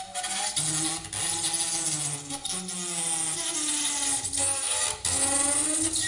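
Double bass bowed hard, giving slowly sliding, wavering pitches under a harsh, scratchy grinding noise, broken a few times by abrupt stops of the bow.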